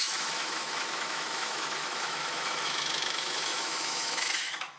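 AccuBANKER AB8100 vacuum counter for banded bundles counting a strapped stack of banknotes: it starts suddenly into a steady, fast mechanical whirr of its motor and vacuum picker, then stops abruptly near the end.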